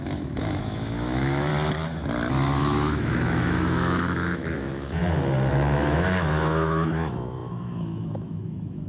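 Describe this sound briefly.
Supermoto race motorcycles revving and passing, their engine notes repeatedly rising in pitch under acceleration and falling away as riders shift or go by. Loudness swells and fades several times as the bikes come and go.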